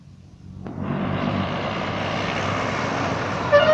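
A bus's engine and tyres rising suddenly about a second in and running loud and steady as it passes close by. A short horn toot sounds near the end.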